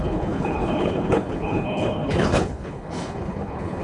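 Train door-closing chime, two tones alternating, followed by the doors knocking shut about two and a half seconds in, then a brief hiss.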